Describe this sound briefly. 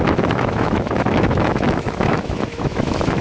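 Wind rushing and buffeting against the microphone at the open window of a moving passenger train, over the rumble and clatter of the coaches running on the track.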